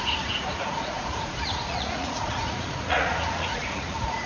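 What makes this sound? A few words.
birds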